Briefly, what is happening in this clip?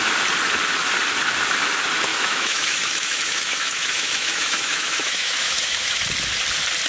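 Marinated chicken pieces frying in hot oil in a large, wide metal pan.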